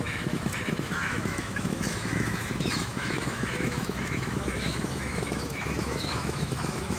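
Racehorses galloping on a grass track: a rapid, continuous run of dull hoof strikes on turf.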